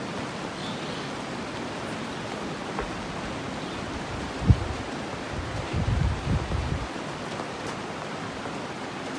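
Steady hiss of rain falling on the surrounding rainforest foliage. A single sharp thump comes about four and a half seconds in, followed by a few low bumps a second later.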